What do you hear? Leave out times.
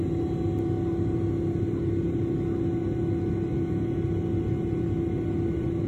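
Cabin noise of a Boeing 777-300ER climbing out after takeoff, heard at a window seat beside its GE90-115B turbofan: a steady rush of engine and air noise with a strong, even hum beneath it.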